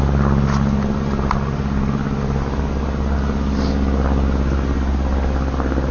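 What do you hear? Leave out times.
Multirotor drone's propellers humming, several tones sliding up and down in pitch as it manoeuvres.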